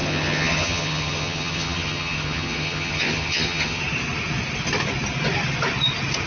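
Steady hiss and low hum of a workshop, with scattered sharp metallic clicks from a hand tool working the terminal nut on a truck starter motor, most of them in the second half.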